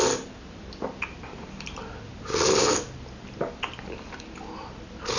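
A man slurping spicy chicken noodles and broth off chopsticks: three loud slurps roughly two and a half seconds apart, with quieter chewing and small mouth clicks between.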